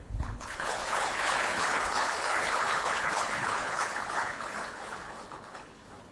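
Audience applauding at the end of a speech, a dense patter of clapping that builds within the first second, holds, and fades out near the end.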